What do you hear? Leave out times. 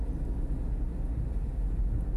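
Steady low rumble of engine and road noise from a moving vehicle driving along a city street.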